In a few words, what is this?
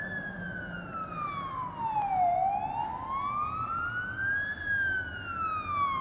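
fire engine siren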